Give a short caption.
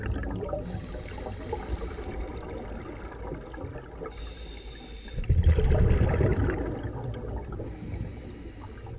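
Scuba diver's regulator breathing heard underwater.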